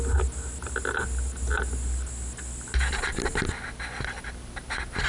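Handling noise on a handheld camera outdoors: a low wind rumble on the microphone with scattered scratches and clicks, the loudest a pair of knocks about three and a half seconds in.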